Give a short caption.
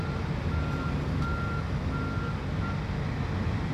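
Komatsu PC360LCi hydraulic excavator's diesel engine running under load as it works dirt.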